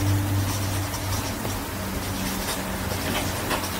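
Felt-tip marker writing on flip-chart paper: a few faint, short scratching strokes, over a low steady hum.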